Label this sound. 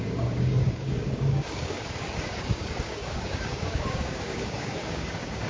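fountain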